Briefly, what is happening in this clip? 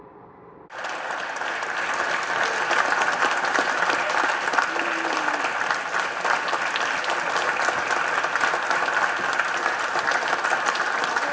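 Many people applauding together in a large hall.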